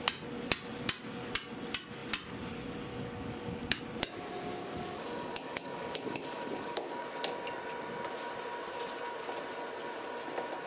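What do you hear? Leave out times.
Ball-peen hammer blows on red-hot steel against a blacksmith's anvil: sharp, ringing strikes in short runs with pauses, over a steady background hiss.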